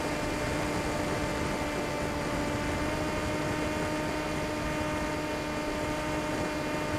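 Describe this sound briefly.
FPV quadcopter's electric motors and propellers whining at a steady pitch over a rushing hiss of airflow, as heard from the onboard camera in flight.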